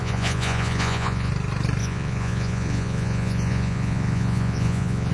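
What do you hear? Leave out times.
A small engine drones steadily with a fast, even pulse.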